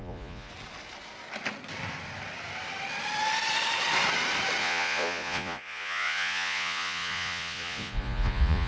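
Lego 9V electric train motor whining as the blue-and-white Railway Express (set 4560) runs past close by on plastic track. Its pitch glides up and down, loudest about four seconds in. Near the end the whine gives way to a low rattling rumble.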